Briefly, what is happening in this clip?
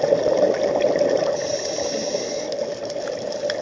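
Underwater sound picked up through a camera's waterproof housing on a scuba dive: a steady, muffled rush of water.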